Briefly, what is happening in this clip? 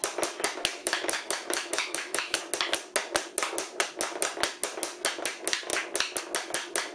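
Small wooden ball knocked rapidly back and forth by a taped hockey stick blade on a stickhandling skill pad.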